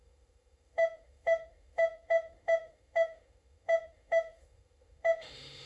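Keypad of a eufy Security Smart Lock Touch beeping as a passcode is tapped in: nine short, identical beeps at an uneven pace, one per key press.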